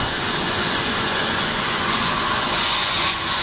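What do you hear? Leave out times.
Landed helicopter's turbine engine running steadily on the ground, a continuous whine.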